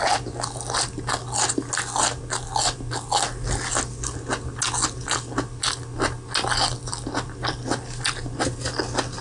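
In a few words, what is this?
chewing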